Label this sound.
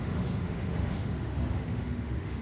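bus engine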